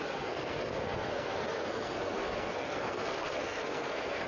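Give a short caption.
Shallow beach surf washing in foam over sand close to the microphone.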